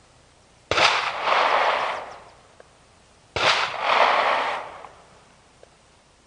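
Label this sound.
gunshot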